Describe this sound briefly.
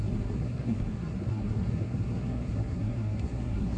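Steady low rumble and hum of a car's engine idling, heard from inside the cabin.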